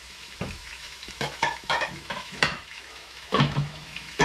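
A spoon stirring, scraping and knocking against a cooking pot in irregular strokes, over a low sizzle of food frying.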